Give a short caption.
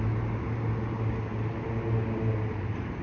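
Downtown street traffic: cars driving through the intersection, engines running and tyres on the road.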